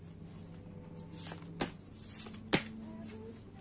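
Oversized tarot cards being shuffled by hand: soft rustling with two sharp snaps of the cards about a second apart, the second one louder. The large cards are hard to shuffle.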